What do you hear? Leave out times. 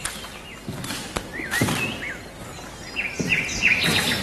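Birds chirping in short, repeated calls over a faint noise background, with scattered knocks and clatter of objects being moved on a stage.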